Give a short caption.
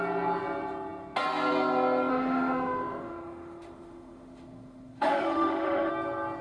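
Church bells of an eight-bell peal in C, cast by Luigi Cavadini in 1925, swung on their wheels and rung by hand.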